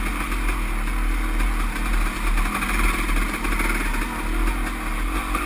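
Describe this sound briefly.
KTM dirt bike engine running on the move along a rough trail.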